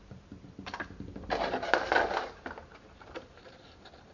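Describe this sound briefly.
Cardstock being handled, positioned and pressed down by hand on a cutting mat: irregular rustling, scratching and light taps.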